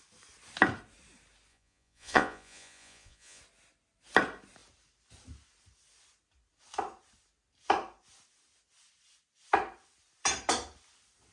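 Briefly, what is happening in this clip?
Kitchen knife chopping food against a wooden cutting board.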